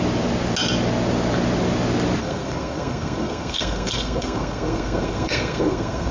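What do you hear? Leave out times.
A handful of short, sharp clicks and clinks of kitchen utensils and tableware being handled.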